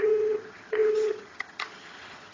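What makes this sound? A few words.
telephone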